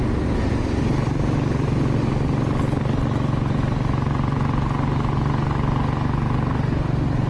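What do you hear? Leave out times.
Royal Enfield Classic 500's single-cylinder engine running steadily under way, heard from the bike itself.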